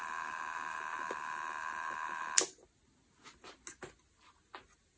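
Electric Eel Wheel Nano 2.0 e-spinner running fast with a steady motor whine, the flyer spinning. It is switched off with a sharp click about two and a half seconds in and stops at once, followed by a few faint handling clicks.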